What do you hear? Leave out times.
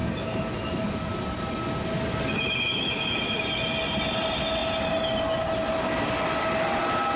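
Electric push-pull train of double-deck passenger coaches rolling past and away.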